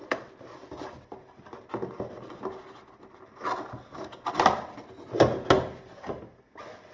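Graphics-card retail box being opened and handled: a click near the start, then scattered rustling and sliding scrapes of the box and its packaging, loudest a little past the middle.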